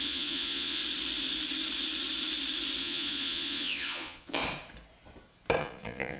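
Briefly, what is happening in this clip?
Countertop food processor motor running at speed with a steady high whine as it blends garlic into aioli.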